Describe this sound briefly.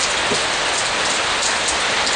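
Steady rain falling, with many single drops striking sharply.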